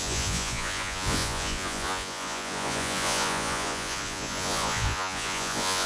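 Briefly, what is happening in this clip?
Wind buffeting the microphone over the steady rush of water along the hull and wake of a small motorboat under way at sea.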